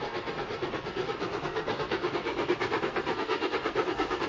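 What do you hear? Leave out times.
Steam locomotive working under steam.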